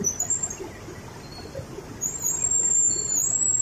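Fast water rushing in a steady wash, with a few short high-pitched chirps near the start. About halfway through, a long thin high whistle sets in and holds steady, louder than the water.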